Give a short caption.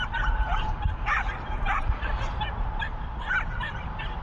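A flock of birds calling.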